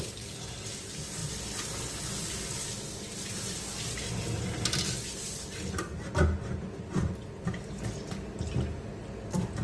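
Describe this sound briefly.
Kitchen tap running into a stainless steel bowl of shrimp as they are rinsed by hand in the sink.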